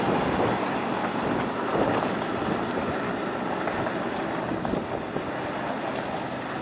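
Classic Range Rover driving slowly up a muddy dirt slope, its engine running steadily, mixed with wind buffeting the microphone.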